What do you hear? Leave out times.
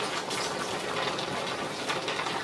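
A pot boiling on the stove: a steady bubbling hiss, with a few faint light taps.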